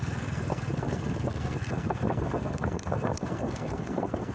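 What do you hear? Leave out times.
Small motorcycle engine running while riding over a dirt track, with wind on the microphone.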